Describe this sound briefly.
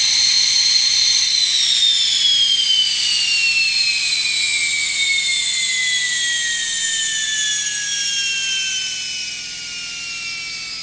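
SEPECAT Jaguar's Rolls-Royce Turbomeca Adour turbofan winding down after shutdown.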